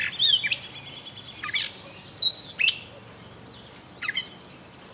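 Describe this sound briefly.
Gray catbird singing.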